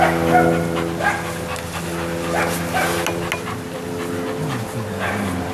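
German Shepherd Dog panting and giving short whines while heeling, with two sharp clicks a little past halfway. A steady low hum runs underneath.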